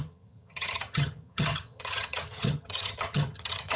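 Maruyama BigM KC26 26 cc two-stroke brushcutter engine turned over by hand on its recoil starter rope, about two pulls a second, each a sharp ratchet click with a short thud as the piston comes up against compression. The engine does not fire; the compression is very strong.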